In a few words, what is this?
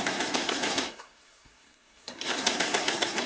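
overlocker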